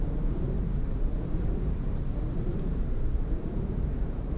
Zhunan Township, Miaoli County - Wind Turbines
wind, forest, Wind Turbines, Binaural recordings, Sony PCM D100+ Soundman OKM II